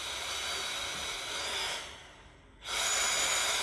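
CleanSpace 2 powered respirator's battery fan running with a steady airy whir. About two seconds in it fades away, then just under a second later it cuts back in suddenly and louder: the breath-responsive fan adjusting its airflow to the breathing demand.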